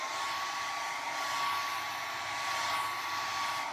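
Phil Smith Be Gorgeous hair dryer running on its hottest setting: a rush of blown air with a steady motor whine. The whine rises briefly at the very start as the motor spins up, then holds level.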